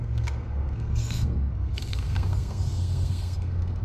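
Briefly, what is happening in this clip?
Aerosol spray-paint can hissing in long bursts as black fill paint is sprayed onto a concrete wall.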